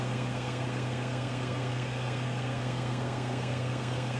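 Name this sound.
machine motor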